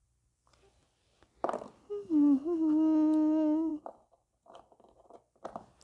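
A child humming one held note for about two seconds, with a slight dip in pitch at its start. A few faint clicks follow near the end.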